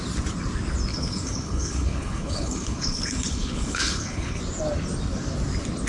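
Small birds chirping faintly, short high chirps scattered throughout, over a steady low rumble of outdoor background noise, with a few faint clicks.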